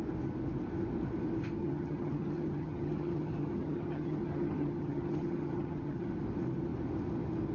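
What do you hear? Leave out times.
Steady cabin noise of a Boeing 737-800 in flight, heard from a window seat over the wing: the CFM56-7B turbofans and the airflow past the fuselage make an even, deep rush with a steady hum.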